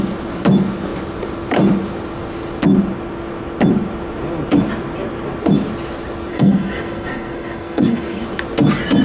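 Single key presses on a large keyboard fitted with a keyguard, typed slowly with one finger: a sharp click with a low knock about once a second, over a steady low hum.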